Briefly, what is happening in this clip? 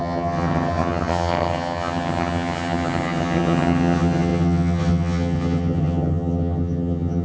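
Fiat 131 Abarth rally car's engine running and revving as it pulls away and climbs through the revs, easing off again. After an abrupt cut, a BMW E30 rally car's engine runs, dips briefly.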